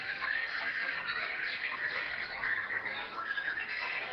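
Many caged white-rumped shamas singing at once: a dense, unbroken jumble of overlapping whistles and chirps.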